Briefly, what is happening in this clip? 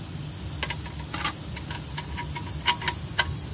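A 22 mm wrench clicking against an upstream O2 sensor's hex and the steel exhaust manifold while the sensor is being unscrewed. The metal ticks come irregularly, some singly and some in quick clusters.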